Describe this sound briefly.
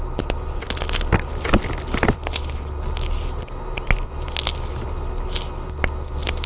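Blocks of red-glitter gym chalk being crushed and crumbled by hand into a plastic tub: irregular dry crackles and crunches of breaking chalk, over a steady low rumble.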